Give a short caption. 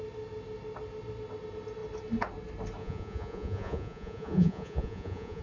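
A steady electrical hum, with a few scattered knocks and dull thuds.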